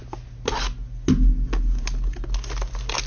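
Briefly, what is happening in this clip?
Plastic wrapper of a trading card pack being torn open and crinkled by hand.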